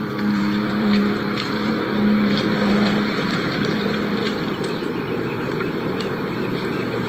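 Recorded horn of the cruise ship Ovation of the Seas holding one long, low blast that fades out about three and a half seconds in, leaving steady background noise.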